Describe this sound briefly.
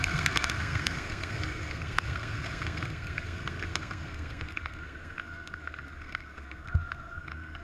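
Yamaha YZ125 two-stroke single-cylinder engine pulling hard through the gears, its note rising in repeated pulls over a loud rush of wind on the helmet camera.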